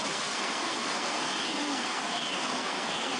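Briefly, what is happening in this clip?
Outdoor ambience: a steady hiss.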